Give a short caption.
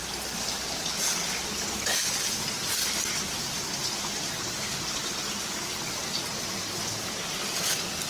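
Steady rushing of water from a small waterfall on a stream.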